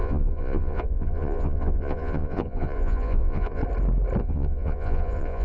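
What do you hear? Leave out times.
Wind buffeting the microphone of a camera carried on a moving bicycle: a loud, constant rumble, with frequent knocks and rattles as the bike rolls over the concrete sidewalk.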